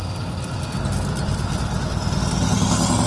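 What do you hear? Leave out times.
Scania 164L's 16-litre V8, running through a loud modified exhaust, heard from inside the cab as the truck pulls through town.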